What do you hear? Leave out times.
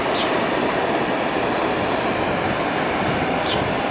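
Steady rush of wind and sea water, with wind buffeting the microphone.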